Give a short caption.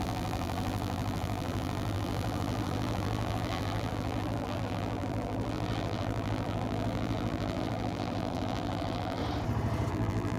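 Horizontal single-cylinder diesel engine running steadily, driving a homemade circular sawmill as it rips timber into planks.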